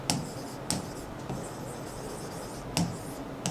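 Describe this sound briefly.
A stylus writing on an interactive screen: a series of sharp, irregular taps with light scratching between them.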